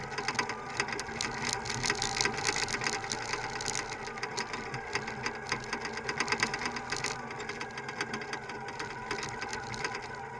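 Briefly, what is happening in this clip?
Motorcycle engine running at low speed.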